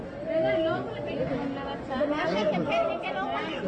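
Voices talking, with several people speaking over one another.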